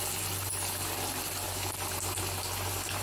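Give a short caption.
Masal vadai fritters deep-frying in hot oil in a pot: a steady bubbling sizzle.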